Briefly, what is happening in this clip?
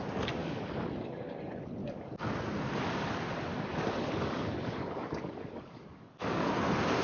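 Ocean waves washing against a sea-rock ledge, with wind buffeting the microphone. The level jumps abruptly several times.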